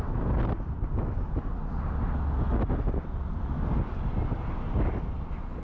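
Road noise and engine rumble of a moving car, with wind buffeting the microphone in a steady low rumble.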